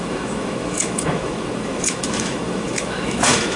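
Scissors snipping cotton wick on a rebuildable dripping atomizer: a few short, sharp blade clicks, the loudest just before the end.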